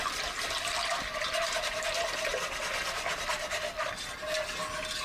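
Milk pouring in a steady stream from a glass measuring cup into an enameled cast-iron pot of hot cocoa syrup.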